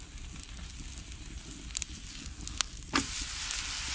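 Butter sizzling on a flatbread cooking on a hot iron griddle, with a few sharp clicks; the sizzle grows louder about three seconds in.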